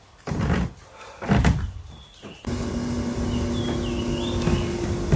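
Footsteps in flip-flops on wooden decking: four soft thuds about a second apart. Then a steady outdoor background with a low hum and a short, high warbling call about four and a half seconds in.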